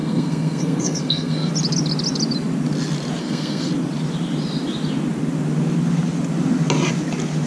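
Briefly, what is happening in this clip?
Outdoor ambience.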